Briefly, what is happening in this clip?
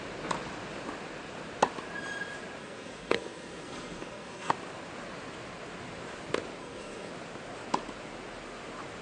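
Tennis rally.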